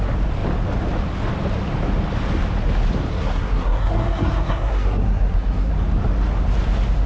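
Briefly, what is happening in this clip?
Small tour boat under way on the sea: a steady low rumble of the boat running, with water washing and wind buffeting the microphone.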